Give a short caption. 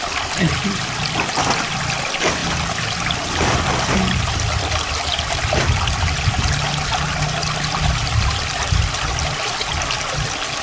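River water flowing steadily, with a few sharp clicks now and then.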